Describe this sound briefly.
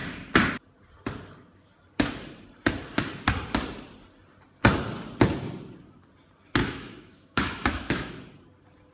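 Gloved strikes landing on Muay Thai pads, sharp smacking thumps with a short echo. A few single hits come first.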